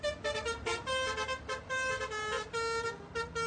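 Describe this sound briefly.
Tour-bus 'telolet basuri' multi-tone horn playing a quick tune.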